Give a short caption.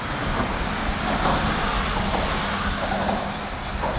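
Steady rumble of road traffic crossing the bridge overhead, heard from beneath the deck, swelling and easing as vehicles pass.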